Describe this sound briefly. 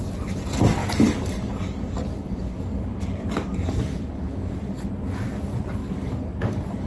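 A cat pawing and batting a crumpled paper ball inside a cardboard box: scattered crinkles and scrapes of paper and paws on cardboard.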